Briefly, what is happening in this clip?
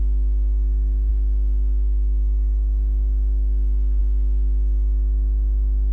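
Steady low electrical hum with a stack of overtones, typical of mains hum picked up in the recording chain.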